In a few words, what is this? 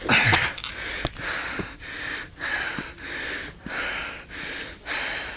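breathing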